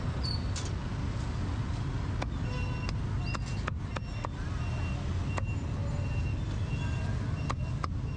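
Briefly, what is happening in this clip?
Busy street ambience: a steady low traffic rumble throughout.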